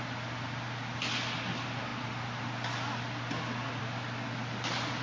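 Badminton hall ambience between rallies: a steady low hum with a few sharp taps spaced a second or two apart, and a short high squeak near the end.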